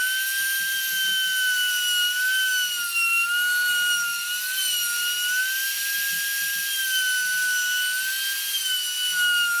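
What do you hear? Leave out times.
Makita M373 trim router running and cutting wood: a steady high motor whine whose pitch wavers up and down as the bit takes the load.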